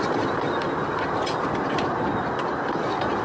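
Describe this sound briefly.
Coaches of a 15-inch-gauge miniature steam railway train rolling along the track: a steady rolling noise with sharp, irregularly spaced clicks and knocks from the wheels and carriages.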